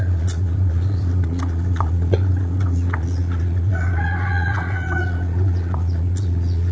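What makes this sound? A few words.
rooster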